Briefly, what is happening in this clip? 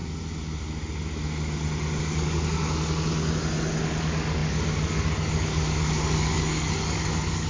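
Siemens Desiro Classic diesel railcar (DB class 642) pulling out of the station and passing close by: a steady, low underfloor diesel-engine drone with wheel and rail rolling noise.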